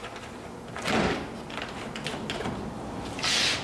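Plastic gallon jug set down on a wooden workbench with a single thump about a second in, followed near the end by a short scuffing sound of things moved on the bench top.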